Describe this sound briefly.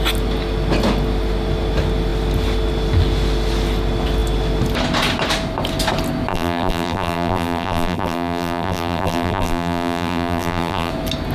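Kitchen knife tapping and scraping on a cutting board as chicken livers are trimmed.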